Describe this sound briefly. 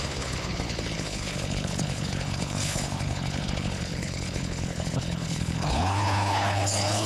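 Two-stroke Husqvarna brushcutter fitted with a metal cutting disc, clearing dense brush.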